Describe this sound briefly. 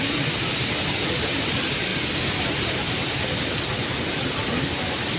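Steady rain falling on wet paving in a strong wind: a constant, even hiss.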